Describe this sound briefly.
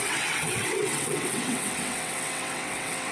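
High-pressure water jet from an electric pressure washer hissing against a car's tyre and wheel arch, with the washer's motor humming steadily underneath.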